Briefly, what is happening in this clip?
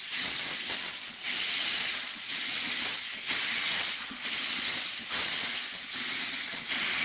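Narrow-gauge steam locomotive Kч4-332 venting steam from its open cylinder drain cocks as it gets under way.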